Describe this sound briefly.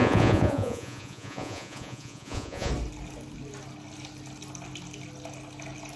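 Kitchen tap running steadily into a sink.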